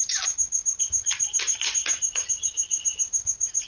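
A cricket chirping in a steady, rapid high pulse, with a few sharp small clicks and taps from a plastic lipstick tube and cap being handled, the loudest about two seconds in.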